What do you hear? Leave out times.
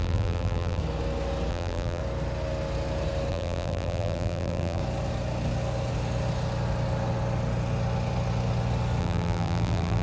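Honda petrol engine driving a Masport rotary vane vacuum pump.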